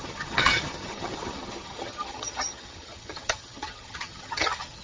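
A cicada's steady high buzz, with scattered crunching rustles on dry ground.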